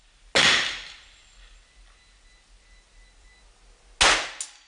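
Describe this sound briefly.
Three .45 ACP pistol shots from a 1911, spaced unevenly, mixed with the metallic clang of steel target plates being hit.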